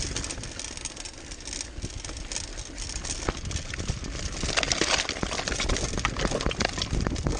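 Mountain bike rolling down a trail of loose slate plates: a dense clatter of tyres knocking and rattling over the stones and the bike's parts, over a constant low rumble. The clatter grows busier and louder about four and a half seconds in.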